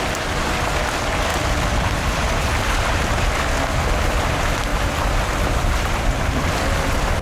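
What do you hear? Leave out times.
Pickup truck driving slowly along a dirt trail in the woods: a steady rushing noise of tyres on the trail with the engine running low underneath.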